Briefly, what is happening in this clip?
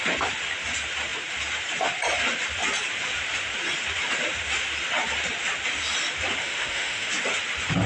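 Ceramic bowls, plates and a metal spoon clinking and clattering as dishes are handled and cleared from a table, over a steady hiss.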